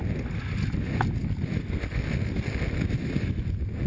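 Wind buffeting a helmet-mounted camera's microphone at speed on a mountain-bike descent, a loud, steady, churning rumble mixed with the bike's rattle over the dirt trail.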